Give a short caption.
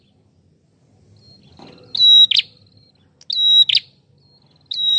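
Ashy tailorbird (prenjak kepala merah) singing.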